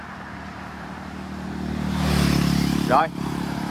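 A motor vehicle passing close by on a highway: its engine and tyre noise build over about two seconds, peak, then fall away quickly.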